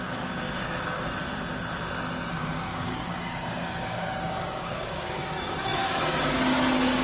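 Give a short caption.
Large radio-controlled scale model of a Lama helicopter lifting off and flying past: a steady high whine over the rotor noise.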